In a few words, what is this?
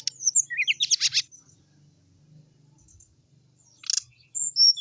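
flycatcher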